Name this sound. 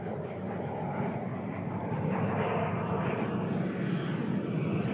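ducted fan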